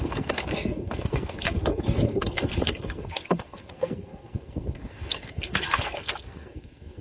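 Irregular clicks, creaks and knocks of a large woven bamboo shrimp trap as it is handled and its lid worked at against the wooden boat, over a steady low rumble.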